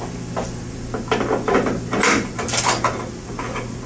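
Small metal clicks and knocks of a hex wrench and cap screws being worked while fastening a metal door-arm mounting bracket, with one sharp knock a little after two seconds in.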